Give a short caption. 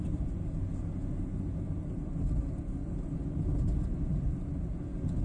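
Car driving at about 70 km/h, heard from inside the cabin: a steady low rumble of road and tyre noise with the engine underneath.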